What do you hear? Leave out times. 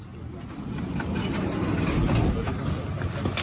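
Outdoor commotion of people walking and talking around a van.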